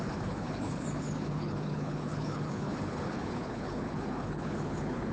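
Steady low rumble of distant city traffic, with a few faint, high bird chirps scattered through it.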